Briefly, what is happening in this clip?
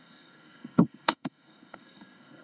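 A few sharp computer mouse and keyboard clicks.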